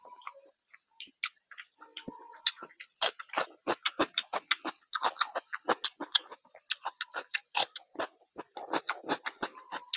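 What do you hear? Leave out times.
Close-miked wet chewing and lip-smacking as a mouthful of rice and curry is eaten by hand.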